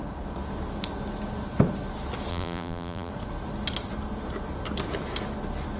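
Scattered light clicks and taps of a silicone spatula and hand-mixer beaters against a glass mixing bowl of butter and powdered sugar, with one louder knock about one and a half seconds in, over a low steady hum.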